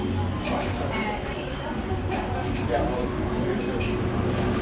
neoscenes: Cafe Mint for lunch